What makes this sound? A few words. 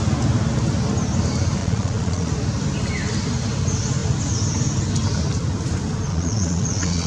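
ambient noise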